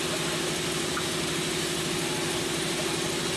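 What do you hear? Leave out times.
Erusun RFC18-18-6 rinse-fill-cap water bottling machine running steadily: a constant mechanical hum over hiss, with a few faint clicks.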